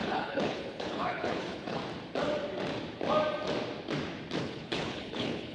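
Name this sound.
marching footsteps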